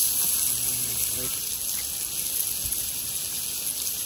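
A steady high hiss, with faint voices in the background.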